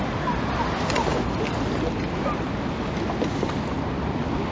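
Steady wind rushing over the microphone, with a few faint clicks.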